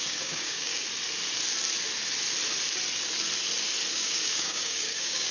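Chopped mixed vegetables sizzling steadily in hot mustard oil in a kadhai as they are stir-fried.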